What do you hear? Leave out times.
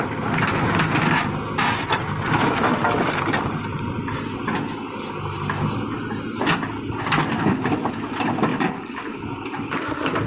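The JCB 3DX backhoe loader's diesel engine runs steadily under hydraulic load while its rear bucket digs and scrapes through a heap of broken stone. Rocks crunch and clatter irregularly over the engine noise.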